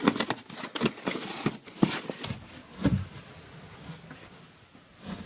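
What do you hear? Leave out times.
Claws scratching and tapping on a cardboard box as a Sphynx cat paws through a slot in its side.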